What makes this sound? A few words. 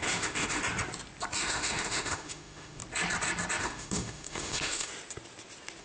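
scratch ticket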